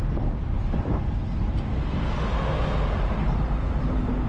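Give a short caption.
Street traffic heard from a moving bicycle: a steady low rush of wind and road noise on the microphone, with car engines passing.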